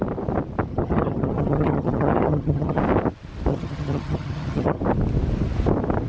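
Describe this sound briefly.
Wind buffeting the microphone in uneven gusts over small waves washing onto a shallow sandy beach.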